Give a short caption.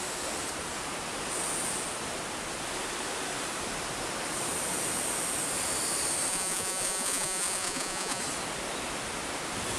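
Steady rushing of river water.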